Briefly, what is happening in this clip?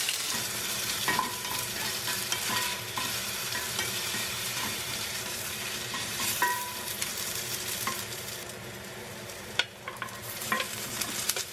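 Sliced onion frying and sizzling in oil in an enamelled cast-iron Staub pan, stirred with a wooden spatula that scrapes and taps against the pan.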